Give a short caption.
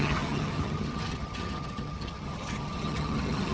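Hummer H2's V8 engine running at low revs as the truck crawls over slickrock ledges.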